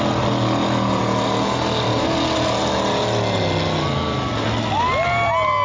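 Demolition derby pickup trucks' engines running hard and revving as they spin in the dirt and ram each other. Several rising-and-falling whoops come in near the end.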